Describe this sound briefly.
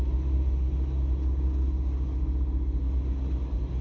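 Car engine and tyre rumble heard from inside the cabin while driving over a paving-block street.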